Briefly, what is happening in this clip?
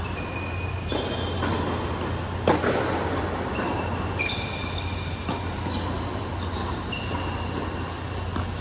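Tennis balls bouncing and sneakers squeaking on an indoor hard court.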